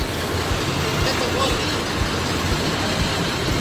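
Street noise of a heavy truck and other vehicles running at idle in a traffic jam: a steady low engine hum under general noise, with faint voices of people nearby.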